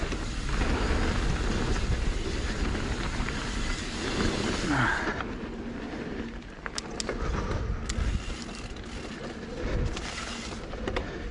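A YT Decoy electric mountain bike ridden along a dirt trail: a steady rumble and hiss of tyres and wind on the microphone, with the bike rattling and a few sharp clicks in the middle.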